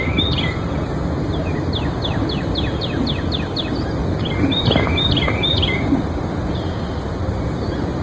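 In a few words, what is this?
bird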